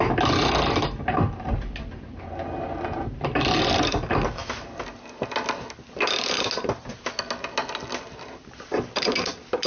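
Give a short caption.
A threading die cutting threads on aluminium rod clamped in a bench vise, turned by a wrench in short strokes.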